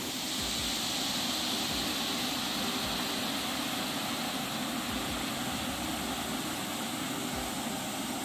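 Water of a rocky waterfall rushing and cascading over stone ledges: a steady, even rush that grows slightly louder a moment in, with occasional low thumps underneath.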